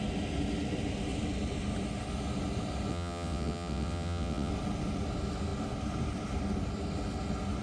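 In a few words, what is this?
rumble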